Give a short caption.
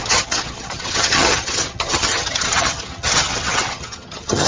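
Paper wrapping crinkling and rustling as a bundle of clothes is unwrapped by hand, with louder crackles now and then.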